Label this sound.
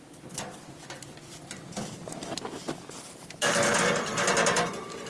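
pizza pan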